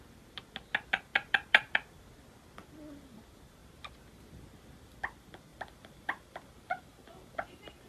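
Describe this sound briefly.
A pet bird making quick runs of sharp clicks and short chirps.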